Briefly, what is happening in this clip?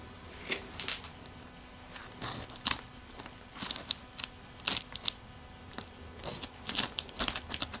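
Gloved hands working compost soil blocks and small plastic plant pots: scattered short crunches and rustles of compost with light clicks of plastic.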